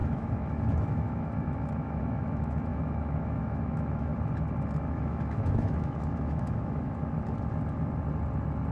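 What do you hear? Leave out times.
A 2006 MCI D4500CL coach's Caterpillar C13 ACERT inline-six diesel running under way.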